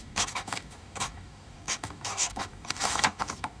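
A felt-tip permanent marker writing: a run of short, irregular pen strokes with brief pauses between them.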